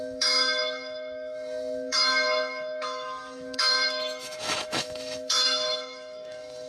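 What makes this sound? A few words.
church bell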